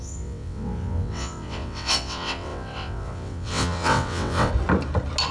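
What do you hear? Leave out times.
Small steel parts clinking and tapping against a steel bench vise as an angle-grinder locking flange nut is handled and set in place.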